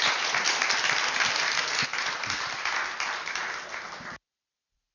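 Audience applauding, a dense even clapping that cuts off abruptly a little over four seconds in.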